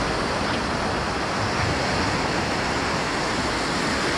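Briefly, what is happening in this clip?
Ocean surf breaking and washing in around the wader, a steady rush.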